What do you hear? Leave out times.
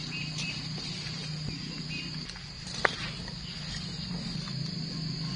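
Steady high-pitched drone of insects over a low steady hum.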